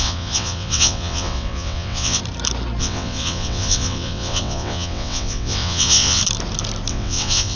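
Footsteps and body brushing through dry grass and brush: an irregular run of crackles and rustles, thicker a little past the middle, over a steady low hum.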